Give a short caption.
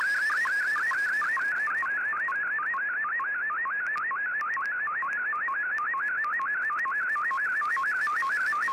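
Shortwave radio reproducing an MFSK picture transmission (a colour image sent by fldigi): a high tone warbling rapidly up and down in an even, repeating pattern as the picture's lines come through, over light static.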